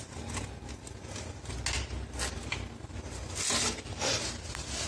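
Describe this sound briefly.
Scattered clicks and knocks of plastic sink drain parts being handled and fitted together.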